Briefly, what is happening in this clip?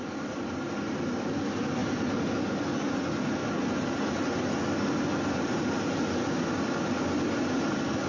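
Steady engine rumble and rolling noise of a vehicle moving across an airport apron, with a thin high whine throughout.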